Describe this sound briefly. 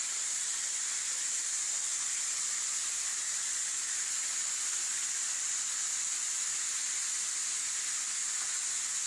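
Water spraying from a wall spigot onto a flooded floor, a steady hiss and splash.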